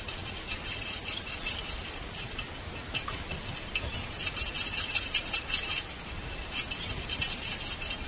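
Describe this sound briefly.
Stirring stick scraping and ticking against the inside of a stainless steel bowl while melted candle wax is stirred. Faint, and it comes in spells with short pauses.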